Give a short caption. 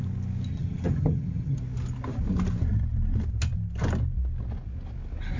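Outboard motor running at a steady low idle, with scattered knocks and rattles of gear being handled on the boat.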